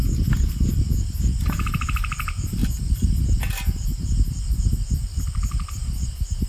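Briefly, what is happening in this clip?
Night insects trilling steadily, with short pulsed cricket buzzes several times, over a loud, uneven low rumble.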